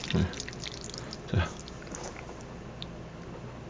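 Chopsticks stirring and lifting thick, cream-sauced instant truffle pasta in a bowl: faint sticky clicks with two soft knocks in the first two seconds, growing very faint after that.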